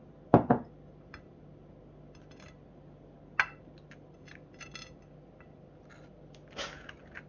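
A table knife clinking against a ceramic plate and scraping over toast as jam is spread, with two sharp knocks about half a second in and lighter clicks and scrapes after.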